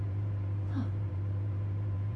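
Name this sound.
microwave oven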